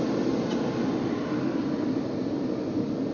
koeln airport, entering plane
recorded july 18, 2008.